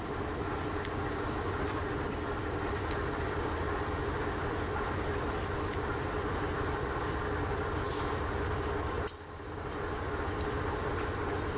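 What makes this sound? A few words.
locomotive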